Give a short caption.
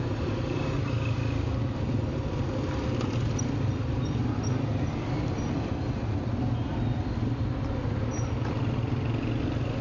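Street traffic noise with a steady low engine hum.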